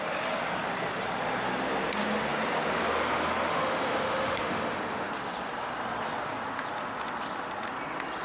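Outdoor ambience with a steady hiss, through which a small songbird sings a short trill that steps down in pitch, twice, a few seconds apart. A couple of sharp ticks fall between the two songs.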